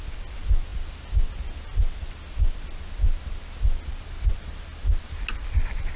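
Steady low heartbeat-like thumping, about one and a half beats a second, over a low hum. There is a single sharp click about five seconds in.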